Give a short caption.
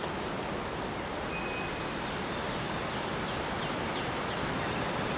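Woodland songbirds calling.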